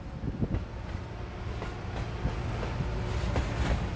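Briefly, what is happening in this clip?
Refrigerated boxcars of a freight train rolling past close by: a steady rumble of steel wheels on rail, with scattered clanks from the cars.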